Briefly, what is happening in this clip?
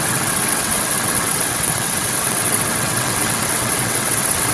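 Steady aircraft engine drone, as heard aboard the aircraft filming from the air.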